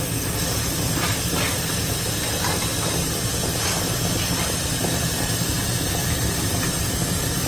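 Steady hiss of a gas hob burner heating oil in a small frying pan, with a few faint ticks.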